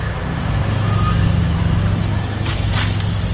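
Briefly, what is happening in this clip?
A steady low motor hum under an even wash of noise.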